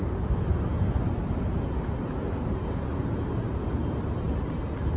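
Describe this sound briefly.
Street traffic noise.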